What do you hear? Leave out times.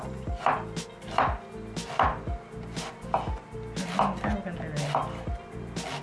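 Kitchen knife slicing a raw banana blossom heart on a wooden cutting board.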